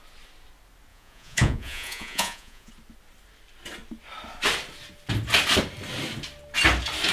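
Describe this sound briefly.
Drawers and cupboard doors opening and shutting, with objects knocking and clattering as someone rummages through them.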